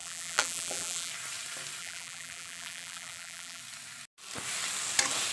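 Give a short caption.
Climbing perch and tomato masala sizzling in hot oil in a kadai, with a metal spatula scraping and tapping against the pan as it is stirred.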